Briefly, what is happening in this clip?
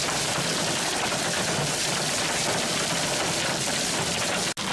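Wind-driven large hail and rain pelting a vehicle in a severe thunderstorm. It is a dense, steady noise that shifts abruptly a few times.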